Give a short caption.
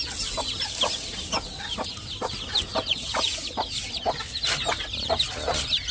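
Many chicks peeping in a steady stream of short, high, falling chirps, with a hen clucking among them.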